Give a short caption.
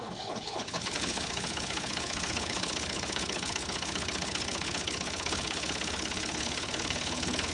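Ford 555 backhoe's diesel engine starting almost at once and running steadily, its fuel system freshly bled of air after a filter change.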